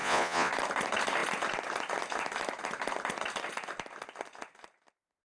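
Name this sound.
applause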